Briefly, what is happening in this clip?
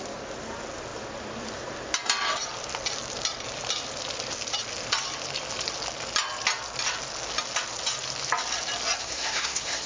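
Fried eggs and burger patties sizzling in oil on a flat-top griddle, a steady hiss. It is dotted with frequent short clicks and scrapes of metal spatulas against the steel.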